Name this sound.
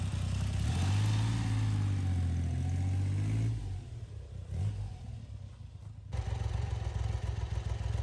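motorcycle engine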